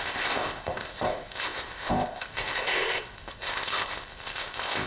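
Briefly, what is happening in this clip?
Plastic bag of frozen taquitos crinkling and rustling as it is handled and reached into, with scattered sharper crackles.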